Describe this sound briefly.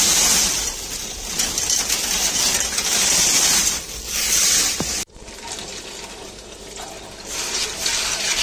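Kitchen tap water running and splashing into a bowl of rolled barley flakes while hands stir and rub the wet grains.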